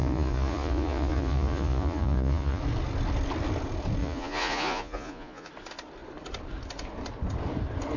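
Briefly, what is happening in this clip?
Cross-country mountain bike rolling fast over tiled paving: tyre rumble and wind buffeting on the bike-mounted microphone, with scattered clicks and rattles from the bike.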